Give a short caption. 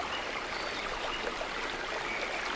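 Shallow stream running over rocks, a steady rush and babble of water.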